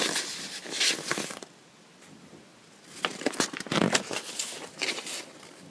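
Sheets of printed paper rustling and crinkling as they are handled and shuffled, in two bursts: one lasting about a second and a half at the start, another from about three seconds in until about five and a half seconds in.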